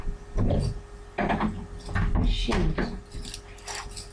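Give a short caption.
Toy metal handcuffs jingling and clinking as they are handled, between short indistinct bits of voice.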